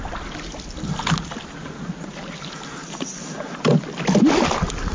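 Canoe being paddled: paddle strokes in the water with splashes and drips, and a few sharp knocks, the loudest about four seconds in.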